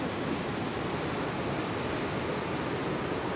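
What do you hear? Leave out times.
Atlantic surf breaking on a rocky beach: a steady, continuous rush of waves.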